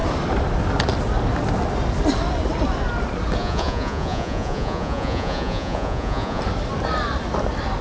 Barcelona Airport (BCN), El Prat de Llobregat, Provinz Barcelona, Spanien - airport atmosphere: people near transport band and speakers
TASCAM DR-100mkII with internal Mics
El Prat de Llobregat, Barcelona, Spain, 21 April